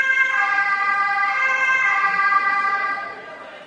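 Two-tone siren of an emergency vehicle, alternating between a lower and a higher pitch. It comes in suddenly and fades away over the last second or so.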